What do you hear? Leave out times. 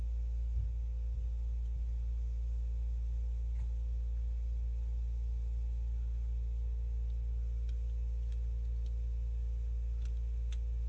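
A steady low mechanical hum with a faint steady tone above it, unchanging throughout.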